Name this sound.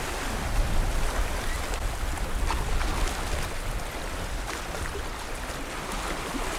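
sea waves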